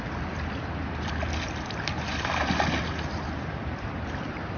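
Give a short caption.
Steady rush of a shallow river flowing over a gravel bed.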